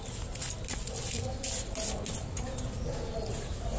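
Fingers mixing coarse salt through cut green oleaster fruit in a plastic bowl: faint, irregular small clicks and rustles.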